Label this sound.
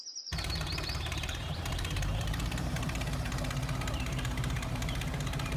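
electric motor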